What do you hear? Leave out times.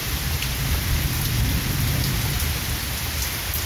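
Steady rain falling on grass and trees, with scattered close raindrop ticks.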